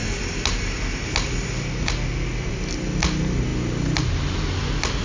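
Small kitchen knife chopping candlenuts on a plastic cutting board: six sharp knocks of the blade striking the board, roughly one a second, over a steady low background rumble.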